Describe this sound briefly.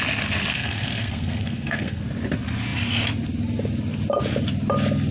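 Wooden pestle pounding fried dried mackerel in a clay mortar: scattered knocks.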